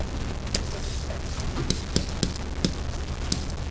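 Scattered light clicks and taps of a stylus on a tablet screen while writing, over a low steady hum.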